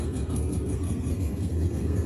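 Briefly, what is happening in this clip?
A loud, steady low rumble like an idling engine.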